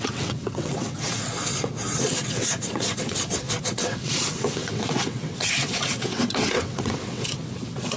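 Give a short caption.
A cloth wiping and rubbing over the body of a Panasonic HMC-152 camcorder in short, irregular scratchy strokes, working into its small parts.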